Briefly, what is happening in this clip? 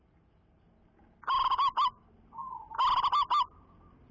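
Caged zebra dove (perkutut) cooing.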